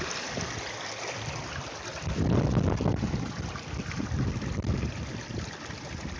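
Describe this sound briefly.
Shallow burn running and trickling over stones.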